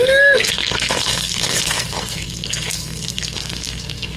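Pieces of oxtail sizzling and crackling in melted butter in an enameled Dutch oven as they start to brown. Two short rising-and-falling tones come near the start, and a sharper crackle about one and a half seconds in.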